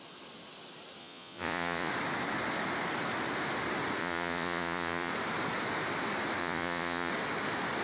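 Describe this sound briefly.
Muddy floodwater rushing and pouring over a weir, a loud steady roar of water.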